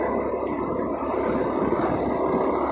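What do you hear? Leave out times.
Motorcycle being ridden along a paving-block lane, heard from on board: a steady mix of engine, tyre and wind noise.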